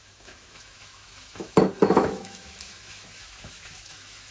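Minced beef tipped from a ceramic bowl into a hot frying pan of softened onions, with a loud knock of the bowl on the pan and a burst of sizzling about two seconds in. A low sizzle follows as the meat is stirred with a wooden spoon.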